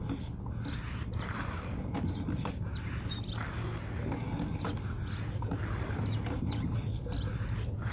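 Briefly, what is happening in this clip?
A steady low hum with scattered, irregular light clicks and ticks as a sewer inspection camera's push cable is drawn back through the line onto its reel.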